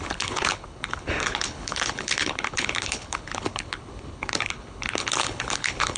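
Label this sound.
candy wrapper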